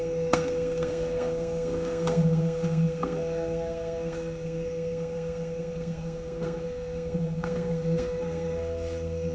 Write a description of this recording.
intense and silent chello performance by Charles Curtis. clicking and crackling chairs, tension.